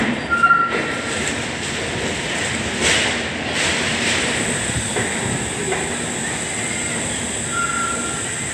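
Express passenger train pulling slowly out of a station, heard from the coach door: steady running noise of the coaches and wheels on the rails. Two short high wheel squeals come about half a second in and near the end.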